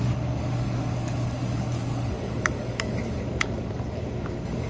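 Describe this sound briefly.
Tempura being prepared: a fork stirring batter in a bowl and light clinks of utensils, over a steady low hum.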